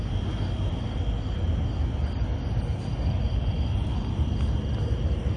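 Crickets chirping steadily, a continuous high trill over a low background rumble.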